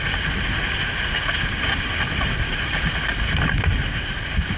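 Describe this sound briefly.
Monte toboggan's wooden runners sliding down an asphalt road with a steady hissing scrape and rumble.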